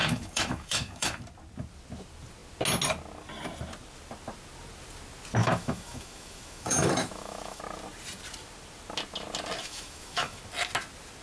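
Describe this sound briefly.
Metal-on-metal clicks and taps from the rocker arms and rocker shaft of an NSU Special Max 250 cylinder head being worked loose by gloved hands.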